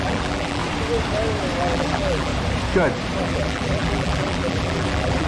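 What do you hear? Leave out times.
Ornamental fountain jets arcing into a pool, the water splashing in a steady, even rush.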